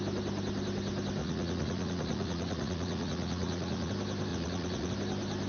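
Helicopter running on the ground, loud and steady: a constant low engine hum with a fast, even beat from the turning rotor.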